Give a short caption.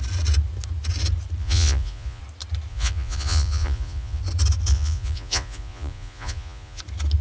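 A utility knife drawn along a steel ruler, slicing a strip of leather in a run of scraping strokes over a low hum.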